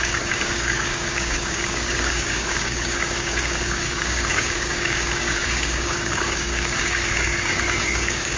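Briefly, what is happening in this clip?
Microwave oven running with a steady hum, with faint crackling from the iPhone 6 burning inside it.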